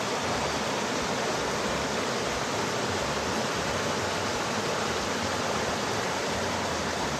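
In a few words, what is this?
river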